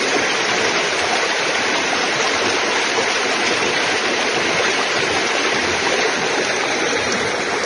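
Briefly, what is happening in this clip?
Swollen, fast-flowing creek rushing past.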